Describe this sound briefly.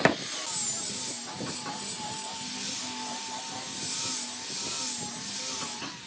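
Angle grinder with a sanding disc running against a hardwood board: a steady motor whine that wavers in pitch as the disc is pressed and moved over the wood, with the hiss of the abrasive.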